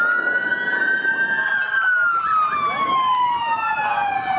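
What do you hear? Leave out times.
Several police sirens sounding at once from passing motorcycles and a cruiser. Slow rising-and-falling wails overlap with fast yelps, and long steady horn blasts come in several times.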